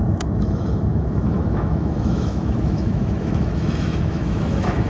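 Steady low rumble of a ship's engine, with wind on the microphone. A brief click about half a second in.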